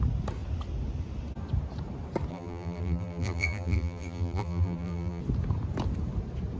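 Tennis rally on a hard court: racquet strings hitting the ball and the ball bouncing, about five sharp pops a second or so apart, over a low steady rumble.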